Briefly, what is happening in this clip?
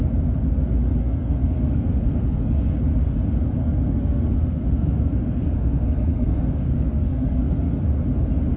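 Cabin noise of a Sakura-service Shinkansen (N700-series) running at speed: a steady low rumble of running gear and air.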